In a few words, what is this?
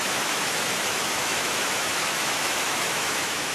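waterfall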